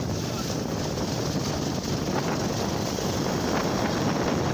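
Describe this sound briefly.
Wind rushing over the phone's microphone on a moving motorcycle, with the motorcycle's engine running underneath as it rides along a rough road.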